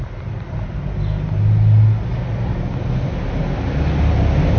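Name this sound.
rumble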